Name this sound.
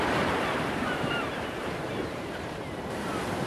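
ocean waves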